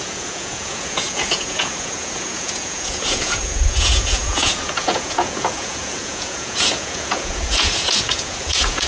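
Scattered, irregular light clicks and taps, growing more frequent in the second half, with a low rumble building up near the end.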